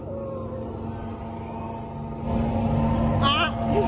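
Bumper boat's motor running with a steady hum. About two and a half seconds in a louder rushing noise joins it, with a brief high squeal near the end.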